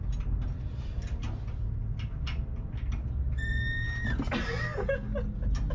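Hydraulic floor jack being pumped with a person's weight on it: scattered clicks and creaks, and a brief high squeak about three and a half seconds in.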